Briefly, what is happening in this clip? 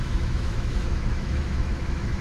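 Pickup truck engine idling steadily, a low hum heard from inside the cab.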